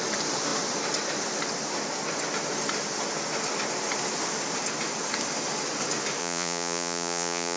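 Wuxi Nanjiang HD 430 paper-processing machine running on a test run: a steady mechanical clatter of its conveyor rollers and moving parts, with light clicks now and then.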